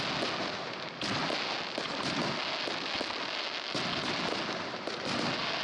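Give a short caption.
Starmine fireworks: shells launching and bursting in quick, continuous succession, a dense barrage of sharp reports close together with no pause.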